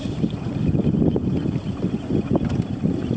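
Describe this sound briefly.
Wind rumbling on the microphone.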